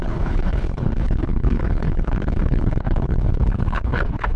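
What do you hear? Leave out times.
Morgan Plus Six's BMW turbocharged 3.0-litre inline-six accelerating hard.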